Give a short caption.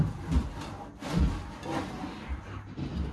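Plant pots being set down and shifted on the floor of a glass-and-metal plant cabinet: a series of light knocks, clunks and short scrapes.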